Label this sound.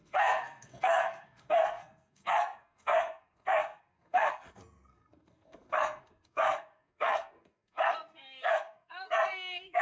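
dog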